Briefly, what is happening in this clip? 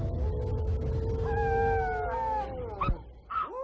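Dog howling: a long drawn-out howl that slides slowly down in pitch.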